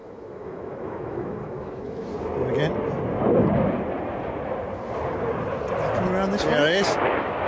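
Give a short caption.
Eurofighter Typhoon's twin jet engines heard through aerobatic manoeuvres.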